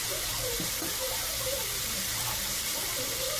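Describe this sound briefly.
Quail pieces and ginger-garlic paste sizzling steadily in hot oil in an aluminium kadai, with a few light clicks of a spoon against the pan.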